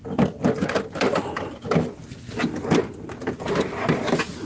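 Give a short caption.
Plastic clicks, knocks and rattles of a multifunction printer being handled: its case and cord moved and its scanner lid lifted.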